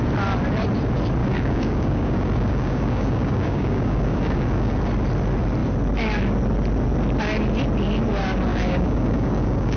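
Loud, steady roar of jet airliner cabin noise. Brief voices rise and fall faintly over it in the second half.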